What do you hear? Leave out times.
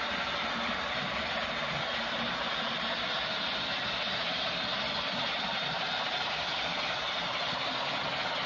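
H0-scale model train, a steam locomotive hauling coaches, running on the layout's track: a steady mechanical clatter and rattle of wheels on rails and the locomotive's drive.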